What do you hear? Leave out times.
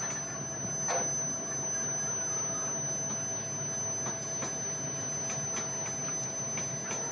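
Steady drone of running foundry machinery with a thin, high whine, broken by a few sharp clinks as an iron rod is worked in the pit of molten metal.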